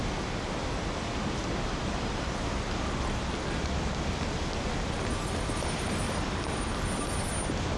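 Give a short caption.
Steady traffic noise of cars and taxis driving through a busy city intersection.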